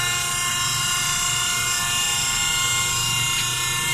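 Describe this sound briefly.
Jacking lubrication hydraulic power unit running under test: electric motors driving gear pumps, a steady hum under a high whine of several steady tones.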